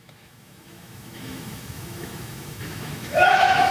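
A person sneezing once, loudly, near the end, with a pitched, voiced 'choo'.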